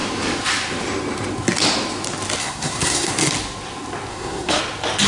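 Scattered light clicks and rustling handling noises, with a sharper knock about one and a half seconds in and a brief burst of rustling near the end.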